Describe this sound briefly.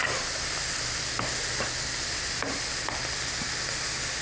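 Marinated pork riblets sizzling with a steady hiss on an electric tabletop grill, broken by a series of sharp clicks from kitchen tongs picking up and placing the pieces.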